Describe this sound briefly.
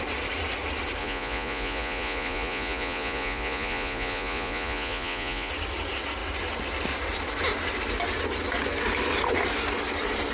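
Mutton sizzling as it fries in oil in a pot, being cooked down until the oil separates.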